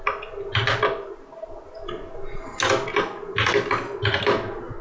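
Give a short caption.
Typing on a computer keyboard: scattered key clicks, some in quick runs, over a faint steady hum.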